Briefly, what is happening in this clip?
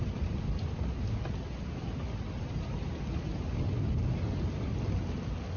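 Thunderstorm: steady rain falling, with low rolls of thunder rumbling in and out several times.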